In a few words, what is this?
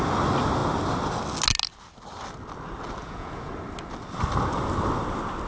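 waves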